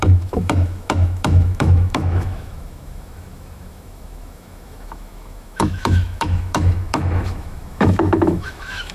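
Claw hammer driving twisted deck nails into a new timber deck board: a quick run of about eight blows, a pause of a few seconds, then about five more blows, with a few lighter knocks near the end.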